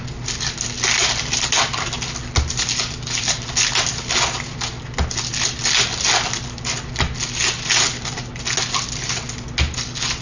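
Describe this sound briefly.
Foil trading-card pack wrappers being torn open and cards handled.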